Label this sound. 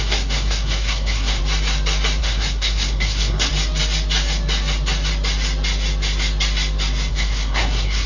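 brush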